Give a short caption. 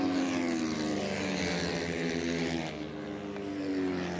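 Motorcycle engine pulling hard along the track, its note stepping in pitch at each gear change.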